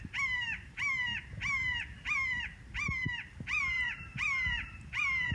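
A hawk calling a steady series of about nine clear, slightly falling notes, roughly one every two-thirds of a second.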